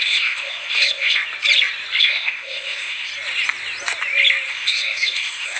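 Birds chirping and squawking in quick short calls, with a lower short call repeating about twice a second underneath.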